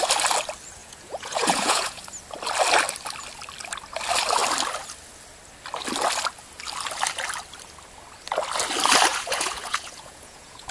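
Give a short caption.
Shallow muddy water sloshing and splashing as a person wades through it and works in it by hand.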